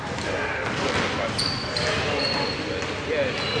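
Basketball bouncing on a hardwood gym floor, a few bounces as a player readies a free throw, under a steady chatter of voices in the gym.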